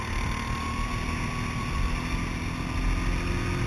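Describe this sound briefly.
Go-kart engine heard from onboard, revving up in long rising sweeps and dropping back sharply again and again as the kart is driven around the track.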